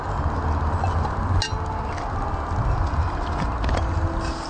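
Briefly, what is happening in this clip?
Metal clinks and knocks of a sooty camping kettle and its lid being handled and set down on split firewood over a fire. There are a handful of sharp clinks.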